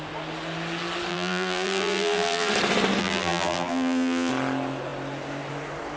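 A car engine accelerating as it passes, its note climbing steadily, then dropping sharply as it goes by at its loudest, and holding lower as it moves away.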